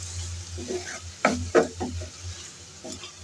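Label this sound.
stirring pan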